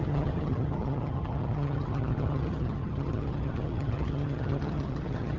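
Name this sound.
vehicle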